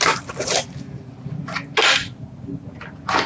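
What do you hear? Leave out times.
Shiny trading-card pack wrappers crinkling and tearing as hockey card packs are opened by hand and the cards pulled out, in short irregular rustles with pauses between.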